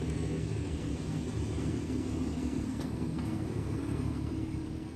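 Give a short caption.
Diesel train passing close by on Hanoi's street-level railway, its locomotive engine running loudly and steadily.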